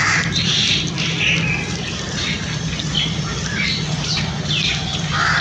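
Kitten chewing and gnawing on a raw chicken head: a run of short crunching, wet bites, about two a second, over a steady low rumble.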